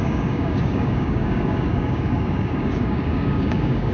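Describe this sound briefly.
Steady cabin noise of an Airbus A321 on approach, heard from inside the cabin over the wing: the jet engine's hum and air rushing past the fuselage, an even low rush with no change in level.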